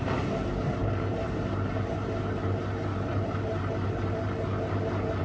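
Miele W5877 washing machine running: a steady motor hum with a few held tones, firming up about a second in.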